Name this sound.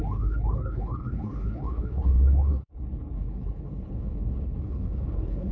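ambulance siren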